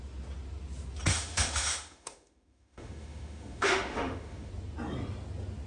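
A heavily loaded deadlift barbell dropped from lockout onto the gym floor: a sharp clang about a second in, followed by the plates rattling and ringing for under a second. Another short loud burst comes about three and a half seconds in.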